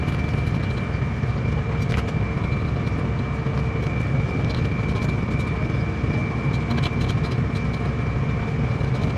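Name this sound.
drone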